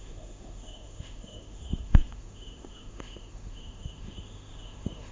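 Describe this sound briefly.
Small DC motor spinning a plastic spur gear on a cardboard car's rear axle, with the wheels turning freely in the hand.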